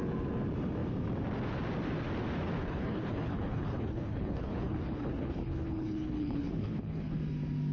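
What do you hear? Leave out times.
Aprilia RSV4 1100 Factory's V4 engine at full track pace.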